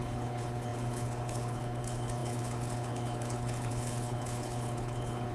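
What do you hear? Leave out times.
Stick (MMA) welding arc from a VEVOR 140A inverter welder at 60 amps, crackling and sizzling steadily as the rod burns on steel, over a steady low hum.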